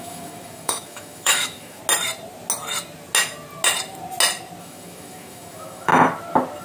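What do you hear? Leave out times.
Ceramic bowl clinking as it is tapped over a frying pan to knock out the last of the egg and potato mixture.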